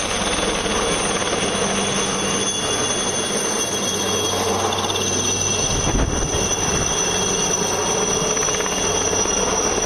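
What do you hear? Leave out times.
Light military helicopter of the Chetak (Alouette III) type flying low overhead.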